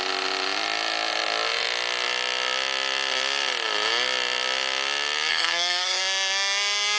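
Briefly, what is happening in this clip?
Radio-control Fw 190 model airplane's small engine running, revved up from a lower speed and back down several times, so its pitch climbs, falls and climbs again.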